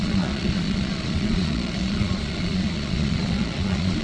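Cabin noise inside a Boeing 757-300 rolling on the runway after touchdown: engines running with a steady hum over a broad rumble of airflow and wheels.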